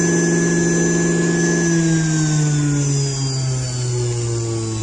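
Electric juicer motor running with a steady hum. About two seconds in, its pitch begins to fall slowly and keeps falling.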